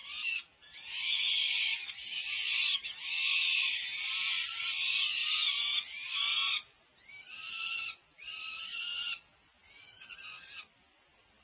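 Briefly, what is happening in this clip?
Peregrine falcon chicks, about five weeks old, food-begging: harsh, wailing calls repeated one after another with short gaps.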